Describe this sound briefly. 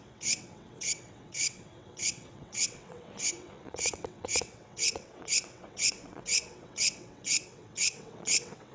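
Katydid (bush cricket) singing.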